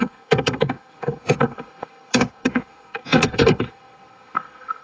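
Typing on a computer keyboard: irregular key clicks in small quick clusters, with short pauses between them.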